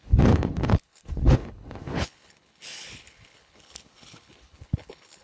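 Phone microphone handling noise: two loud rubbing rushes with a heavy low rumble as the phone is swung around, then faint rustling and a single click near the end.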